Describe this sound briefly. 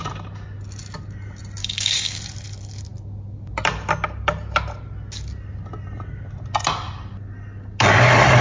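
Whole coffee beans rattling and pouring in a stainless steel dosing cup, with metallic clinks and taps as the cup is handled.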